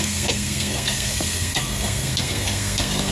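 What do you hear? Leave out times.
Greens stir-frying in a hot wok with a steady sizzle, while a metal spatula scrapes and clanks against the metal wok.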